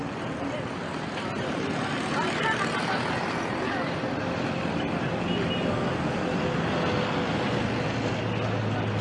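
Outdoor road ambience of a walking crowd: a mix of people's voices and engines from slow-moving traffic, with a low engine hum joining near the end.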